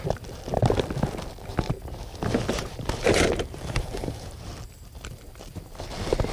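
Scattered light knocks and rustles of hands handling fish and tackle on a plastic fishing kayak, with a few sharper taps in the first half.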